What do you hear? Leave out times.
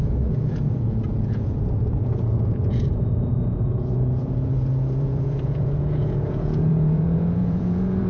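2014 VW Golf VII R's turbocharged 2.0-litre four-cylinder engine, heard inside the cabin over road and tyre rumble, pulling hard at high revs.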